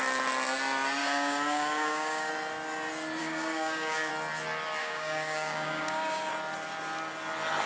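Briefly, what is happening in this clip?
Evo 15cc two-stroke gasoline engine and propeller of a radio-controlled aerobatic plane in flight, running throughout with its pitch sliding down and back up several times as the throttle and distance change.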